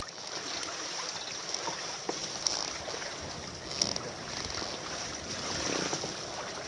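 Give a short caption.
Rough sea waves surging and breaking against rocks, with frequent short splashes close by and wind on the microphone.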